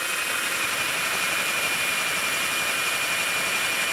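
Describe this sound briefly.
Power drill boring a hole through red deer antler.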